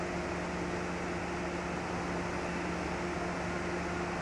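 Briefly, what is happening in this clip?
Idling diesel locomotive running steadily: a constant low hum with a higher tone above it, over a rushing mechanical noise.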